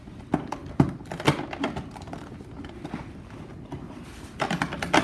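Fingers picking and scraping at a cardboard gift box while trying to get it open: a scatter of light clicks and scrapes, busier for a moment about four and a half seconds in.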